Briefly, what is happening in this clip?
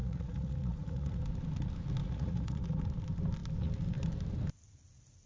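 Wood fire burning in a small cast-iron wood stove with its top lid open: a low rumble of the draft with scattered crackles and pops.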